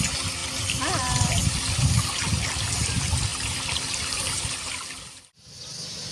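Open-air ambience by a pond: a steady rushing, trickling water noise with irregular wind gusts on the microphone and a couple of short chirping calls. The sound drops out abruptly about five and a half seconds in, then comes back.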